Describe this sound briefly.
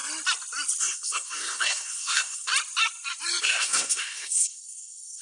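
A man laughing hysterically and wheezing while breathing laughing gas (nitrous oxide) through a mask.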